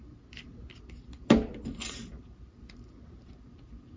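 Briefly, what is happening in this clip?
Scattered sharp clicks and taps.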